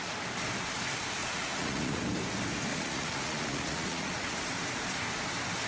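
Heavy downpour: a dense, steady hiss of rain pouring onto the street. A deeper rumble swells about one and a half seconds in and dies back within a second or so.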